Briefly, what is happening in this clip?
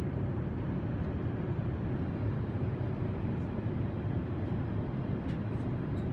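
Steady cabin noise of an Airbus A380 in cruise: the even, low rush of engines and airflow heard inside the passenger cabin.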